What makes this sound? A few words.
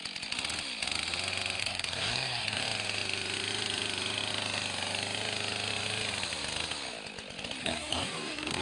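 chainsaw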